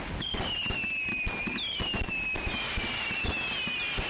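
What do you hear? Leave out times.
Aerial fireworks going off in quick succession: a dense stream of launching thuds, cracks and bangs.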